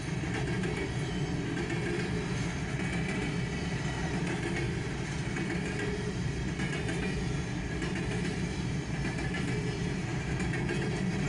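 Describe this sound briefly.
BNSF coal train's hopper cars rolling past a grade crossing, a steady rumble of wheels on rail heard from inside a car.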